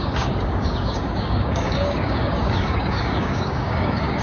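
Steady outdoor background noise with faint birds chirping and soft footsteps on paving stones.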